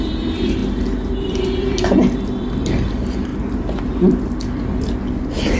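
Fingers mixing rice with mutton curry on a steel plate: soft wet squishing and small clicks over a steady low hum. Two brief voice-like sounds that fall in pitch stand out, about two and four seconds in.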